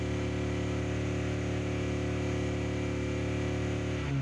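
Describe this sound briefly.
Old car's petrol engine running and being revved while its battery charge is checked.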